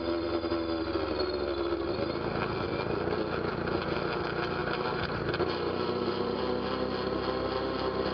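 ATV engine running steadily, its pitch shifting a little a couple of times.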